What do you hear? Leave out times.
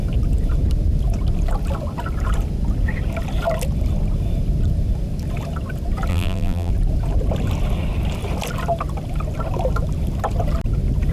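Steady low rumble of wind and water around a small banka outrigger boat at sea.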